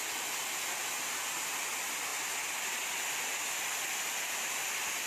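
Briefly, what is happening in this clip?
Waterfall cascading down tiered, mossy stone walls: a steady rush of falling water.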